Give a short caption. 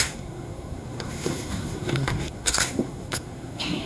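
A Canon EOS 35 mm film SLR body clicking over and over as it is worked.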